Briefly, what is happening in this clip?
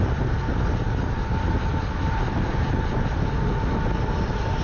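Wind rushing over the microphone of a camera on a road bike moving at about 20 mph in a pack, mixed with tyre and road noise.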